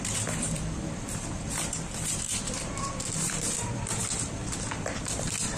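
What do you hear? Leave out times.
Sheet of origami paper being folded and creased by hand: faint, irregular crinkling and sharp crackles as the folds are pressed.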